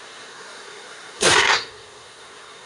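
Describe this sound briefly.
Hammer striking a hollow punch through thin 15-thousandths plastic sheet on a hardboard backer to punch out a shim washer.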